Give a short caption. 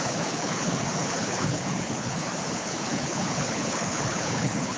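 Small brook in flood, brown water rushing fast and churning along its channel with a steady loud rush, the stream close to overflowing its banks.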